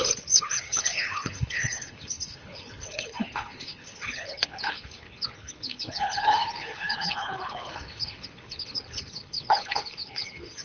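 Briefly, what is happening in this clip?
A hen clucking.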